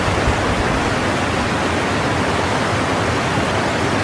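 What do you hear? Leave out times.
Steady rush of running creek water.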